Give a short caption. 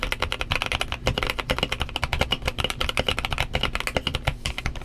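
Steady rapid typing on a Sikakeyb SK1 mechanical keyboard with an FR4 plate, Kailh Box Cream linear switches and NK Sand keycaps: a dense stream of keystroke clacks.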